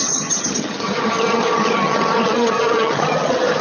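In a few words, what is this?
bee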